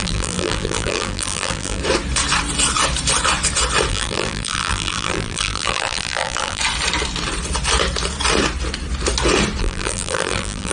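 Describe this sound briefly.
Close-up crunching of a frost-covered block of ice being bitten and chewed: dense, irregular cracks and crackles.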